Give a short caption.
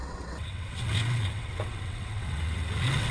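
ATV engine revving up and falling back again and again as it drives through a mud hole, with mud and water splashing around it.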